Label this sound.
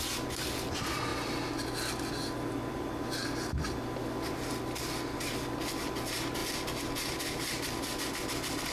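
paintbrush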